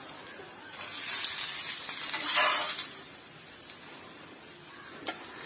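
Onion oats dosa sizzling on a hot cast-iron tawa, a soft frying hiss that swells for a couple of seconds and then dies down, with a few faint clicks near the end.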